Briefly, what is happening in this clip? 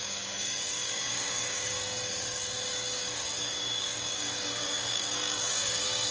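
Blade Nano S2 micro RC helicopter in flight.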